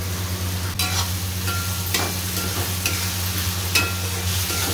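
Tomato puree sizzling in hot oil in an aluminium kadhai while a metal spatula stirs and scrapes the pan, knocking it about once a second with a brief ring, over a steady low hum.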